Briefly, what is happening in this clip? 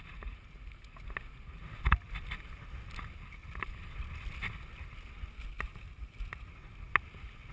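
Mountain bike riding fast down a dry dirt and gravel trail, picked up by a camera on the rider: a steady low rumble of tyres and wind, broken by irregular sharp knocks and rattles as the bike jolts over stones and bumps.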